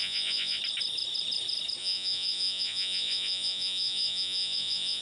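Night insects trilling steadily: a high, even pulsing chorus. Two short runs of quicker faint ticks come from another caller, one near the start and one about three seconds in.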